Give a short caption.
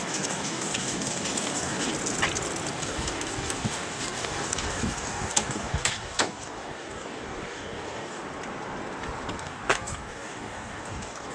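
The 1992 Spartan Gladiator fire engine's diesel engine running while it stands, a steady rumble with hiss.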